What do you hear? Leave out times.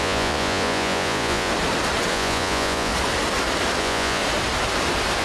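Ocean surf breaking and washing up the beach: a steady rushing noise.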